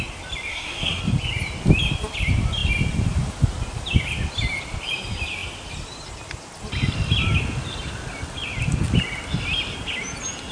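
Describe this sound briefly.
Songbirds chirping in quick repeated phrases, with wind gusting against the microphone in low puffs.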